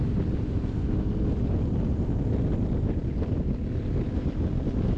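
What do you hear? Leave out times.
Steady wind buffeting on a helmet-mounted camera's microphone at riding speed, with the motorcycle's engine running underneath.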